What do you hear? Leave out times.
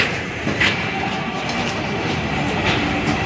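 City street traffic noise: a steady rumble of vehicles that grows slightly louder.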